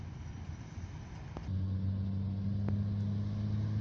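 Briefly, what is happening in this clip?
Diesel engine of a heavy three-axle truck running under load as it pulls a silage trailer, its rumble and pitch changing as it drives past and across the field.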